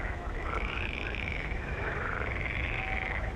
Moorlinse, Kleine Wiltbergstraße, Berlin Buch - frogs, Autobahn
frog concert at Moorlinse pond, noise of nearby Autobahn, a bit of rain and wind, an aircraft descending to Tegel airport, frogs compete in volume, than fade out
(SD702, Audio Technica BP4025)
Berlin, Germany, 12 June 2019, 23:00